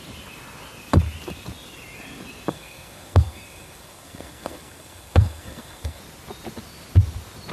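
Stones being set down one at a time into a fire ring on the forest floor: four sharp knocks about two seconds apart, with a few lighter taps between. Faint bird chirps in the background.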